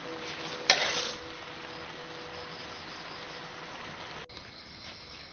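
Food sizzling in a hot wok, with a sharp metal clank about half a second in followed by a brief louder burst of sizzling. About four seconds in, it cuts off abruptly to a steady high chirring of crickets.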